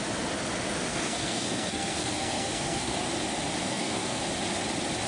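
Loud, steady rush of water from a small waterfall on a mountain stream.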